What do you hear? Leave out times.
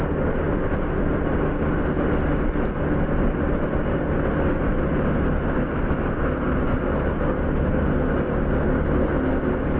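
A small motorcycle riding steadily in traffic: a steady engine hum under heavy wind noise on the microphone.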